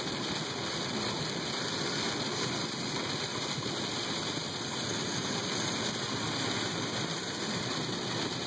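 Heavy rain on a moving car with tyres hissing on the flooded highway, heard from inside the cab: a steady rushing noise.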